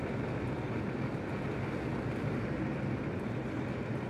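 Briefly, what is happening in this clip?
Regional passenger train running steadily between stations, heard from inside the carriage: a continuous rumble of wheels on the track with a steady low hum.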